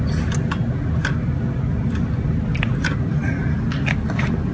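Kawasaki Zephyr 1100's air-cooled inline-four running at a steady idle, with scattered light clicks and taps from a hand working the rear brake pedal.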